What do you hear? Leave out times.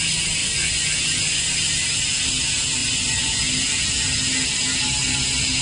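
Speedone Torpedo rear hub freewheeling on a freely spinning mountain bike wheel: the pawls make a fast, steady ratcheting buzz that slowly falls in pitch as the wheel coasts down.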